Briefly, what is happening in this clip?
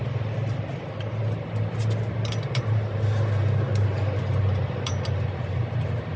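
Scattered short metallic clicks and clinks from a hex key and crankset as a crank arm is fitted and its bolt tightened, over a steady low hum.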